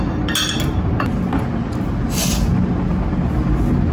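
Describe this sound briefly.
Table-top handling sounds over a steady low rumble: ceramic bowls and a spoon knocking together, juice poured from a carton into a glass mug, and a paper takeaway bag being handled.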